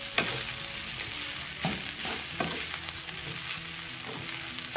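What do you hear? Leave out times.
Rice stir-frying in a nonstick wok: a steady sizzle, with the spatula scraping and knocking against the pan at irregular moments as the rice is tossed.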